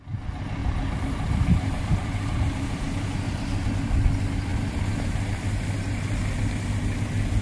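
Steady low engine hum with a rumbling undertone, fading in just after a brief silence.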